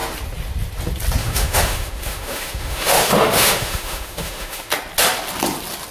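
A plastic-wrapped cardboard box being torn open by hand: irregular ripping and rustling of cardboard and plastic wrap, loudest about three seconds in, with a few sharper tears later.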